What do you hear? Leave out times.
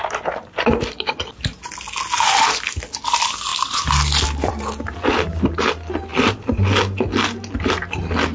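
Close-miked chewing of a mouthful of pizza, a steady run of crunching and wet crackles.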